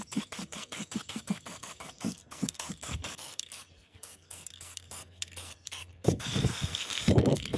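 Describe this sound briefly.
Cordless driver whirring in short runs, its whine rising in pitch, as screws are driven into wood.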